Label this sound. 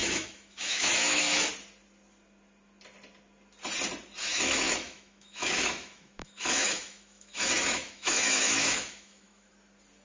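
drill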